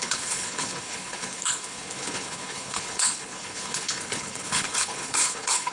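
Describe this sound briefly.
Metal ladle and spoon clinking and scraping against a stainless steel stockpot, an aluminum canning funnel and glass canning jars as pickles are ladled into the jars.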